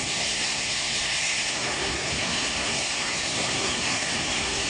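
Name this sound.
steam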